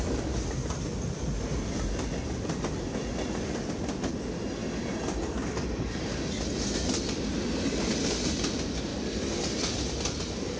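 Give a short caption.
Freight cars of a Union Pacific freight train rolling past at close range: a steady heavy rumble of steel wheels on rail.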